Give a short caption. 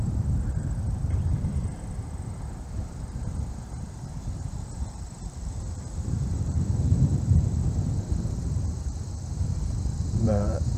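Steady high-pitched insect chorus, like crickets or cicadas trilling, with an uneven low rumble beneath it.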